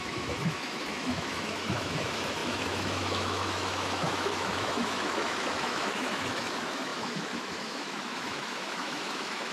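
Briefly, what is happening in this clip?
Shallow mountain stream running over rocks.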